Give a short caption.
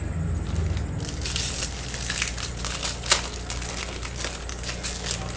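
Foil trading-card pack wrappers crinkling and tearing as packs are handled and ripped open.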